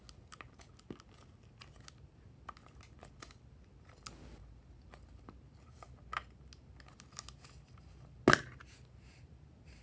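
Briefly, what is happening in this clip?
Scattered clicks, taps and rustles of hands handling small plastic cases and toys.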